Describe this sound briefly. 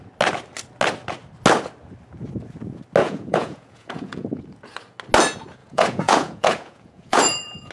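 Handgun fired in rapid strings of about thirty sharp shots, many in quick pairs.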